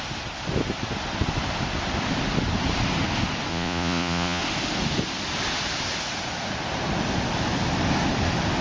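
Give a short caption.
Heavy sea surf crashing and churning over rocks in gale-force winds, with the wind buffeting the microphone in low rumbling gusts.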